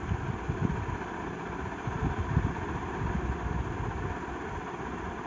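Low, uneven background rumble that rises and falls in small gusts.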